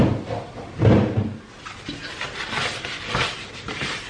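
Two knocks from a kitchen cabinet being opened and shut, the louder about a second in, followed by the rustle of a cotton tea towel being shaken out and unfolded.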